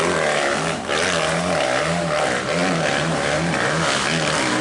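Dirt bike engine climbing a steep dirt hill, its revs rising and falling over and over about twice a second as the rider works the throttle.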